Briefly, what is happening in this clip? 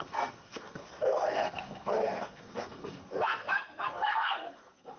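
Dogs barking over and over in short bursts, with a few brief lulls.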